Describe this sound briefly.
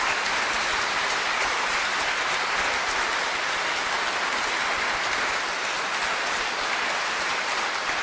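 Concert audience applauding.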